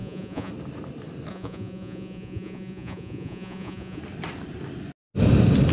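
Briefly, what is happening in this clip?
Camp stove burner roaring steadily just after being lit.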